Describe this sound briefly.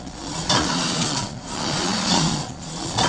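Steel cable of a plate-loaded cable machine running back and forth over its pulleys under a 45 kg load during cable crunches.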